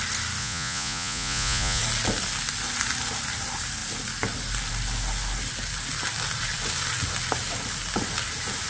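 Onion and ginger-garlic paste sizzling in hot mustard oil in a kadai as it is stirred with a wooden spatula. Under the steady hiss there are a few light knocks and scrapes of the spatula on the pan. This is the masala base being fried, with a splash of water added to keep it from burning.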